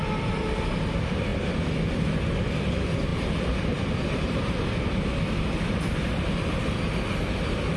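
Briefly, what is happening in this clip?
Long container freight train hauled by a WAG12B electric locomotive rolling past, with a steady heavy rumble of wheels and wagons on the rails. A train horn sounds three long blasts.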